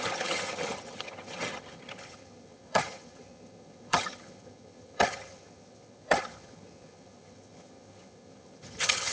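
Four sharp axe chops into wood, about a second apart, with soft rustling of movement before and after them.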